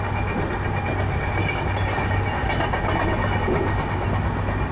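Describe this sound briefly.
Steady rumble of trains running on the rails, with scattered clicks of wheels, heard from inside a coach window as an express train runs on the next track.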